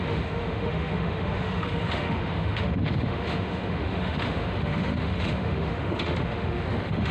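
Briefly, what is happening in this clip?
Heavy diesel dump truck engines running at low speed as the trucks creep past in a line, a steady low rumble.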